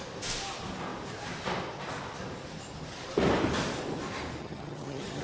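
A duckpin bowling ball thuds onto the wooden lane at release, about three and a half seconds in, then rolls away. Lighter knocks and clatter from the bowling alley come before and after it.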